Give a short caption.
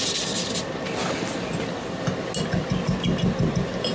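A paintbrush scrubbing paint onto a sheet of paper in repeated back-and-forth strokes, a soft scratchy rubbing that comes in runs with short pauses between them.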